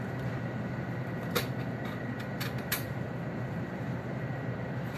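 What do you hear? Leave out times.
A boning knife working meat off a back bone with ribs.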